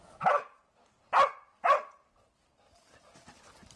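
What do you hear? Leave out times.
A dog barking in play, in quick pairs and triplets of sharp barks, about a dozen in all, with short quiet gaps between the bursts.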